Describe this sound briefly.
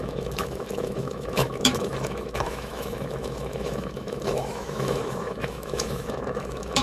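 Soft cooked Jerusalem artichokes being mashed with a metal potato masher in a stainless steel Instant Pot insert: wet mashing with irregular clicks and scrapes of metal against the pot.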